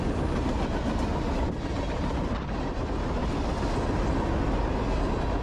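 Empty garbage-container cars of a freight train rolling past close by: a steady, loud noise of steel wheels running on the rails, strongest at the low end.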